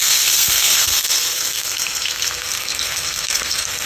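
Julienned ginger dropped into hot refined oil in a kadhai, sizzling loudly at first and settling after about a second into a steadier, quieter sizzle with scattered pops.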